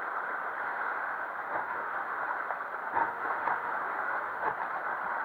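River water rushing steadily around a raft, with a few faint knocks from about one and a half seconds in.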